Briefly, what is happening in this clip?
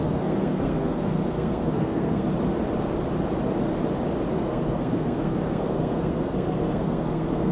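MTR Light Rail trains running through the station, a steady rumble of wheels and motors.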